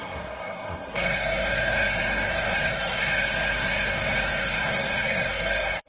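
Bench grinder sharpening a TIG welder's tungsten electrode: a steady, high grinding hiss over the motor's hum. It comes in suddenly about half a second in and cuts off suddenly near the end.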